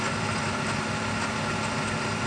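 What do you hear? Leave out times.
Milling machine spindle running.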